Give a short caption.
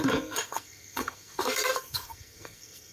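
Scattered metallic clinks and knocks from water-pump parts being handled and set down.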